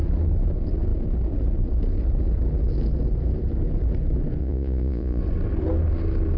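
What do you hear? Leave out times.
Loud, dense low rumble with a noisy hiss above it, the dramatic sound bed of a TV spot.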